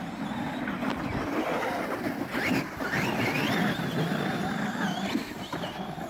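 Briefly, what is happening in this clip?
Three Traxxas X-Maxx 8S electric RC monster trucks driving in slushy snow: their brushless motors whine as they speed up and back off, with tyres churning through the snow.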